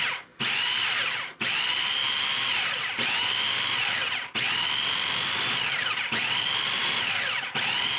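Food processor motor run in repeated short pulses, about seven of them, each spinning up to a high whine and winding down before the next. The blade is mixing Oreo cookie crumbs with butter and sweetened condensed and evaporated milk into a thick cookie-butter paste.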